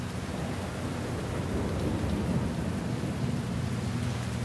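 Steady rainfall with a low roll of thunder that swells up about half a second in, peaks around the middle, and fades again near the end.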